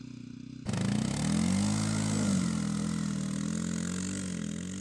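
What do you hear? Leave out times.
CF Moto Gladiator X450 quad bike's single-cylinder engine.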